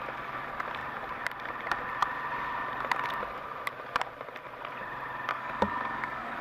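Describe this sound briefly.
A 4x4's engine running, its pitch rising and falling slowly with the revs, with frequent sharp clicks and knocks over it.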